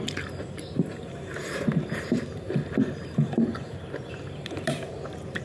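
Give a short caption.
Eating sounds: a metal spoon scraping and clinking against a ceramic bowl, mixed with chewing and mouth smacks. They come as irregular short clicks.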